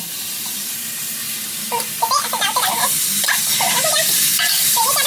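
Fried soya chunks slid off a steel plate into a hot iron kadhai and stirred with a ladle, the pan sizzling, louder from about one and a half seconds in, after a knock at the start.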